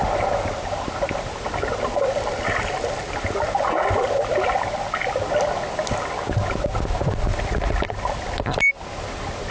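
Muffled sloshing and gurgling of shallow seawater heard through an underwater camera, with a low rumble underneath. In the last few seconds comes a run of sharp knocks and thumps, and the sound cuts out briefly twice near the end.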